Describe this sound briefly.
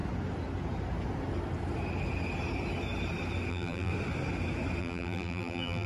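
A Metro-North Kawasaki M8 electric train running past, with a high, steady wheel squeal over its rumble in the first part. After a sudden break in the sound, an Amtrak Acela high-speed train pulls into the station, growing louder as it comes alongside.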